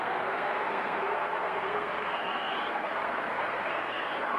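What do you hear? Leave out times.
Stadium crowd applauding and cheering steadily, with a few high calls rising above the clapping.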